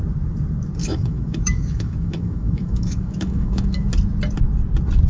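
A person chewing a mouthful of strawberry, with scattered small wet mouth clicks. A fork clinks on a china plate near the end, over a steady low rumble.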